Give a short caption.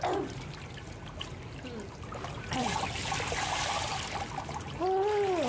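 Swimming-pool water lapping and splashing against the pool edge close to the microphone, with a trickling sound as it runs over the edge.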